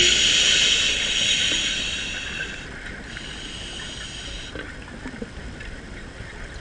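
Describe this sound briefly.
Underwater breathing through a scuba regulator.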